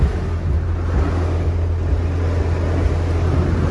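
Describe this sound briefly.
Heavy rain drumming on a stopped car's roof and windshield in strong wind, heard from inside the cabin.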